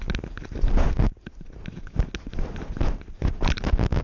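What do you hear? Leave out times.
Dry leaves, twigs and brush rustling, crunching and scraping against a GoPro worn by a cat as it scrambles low through undergrowth, with irregular knocks and thumps of the camera.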